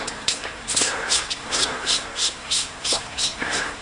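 Small gas lantern's threaded brass fitting being screwed onto an isobutane canister: a string of light metallic clicks and scrapes, a few a second and uneven in spacing.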